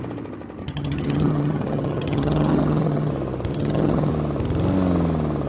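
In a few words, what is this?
lawn mower engine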